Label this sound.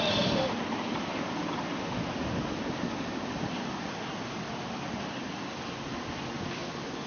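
ambience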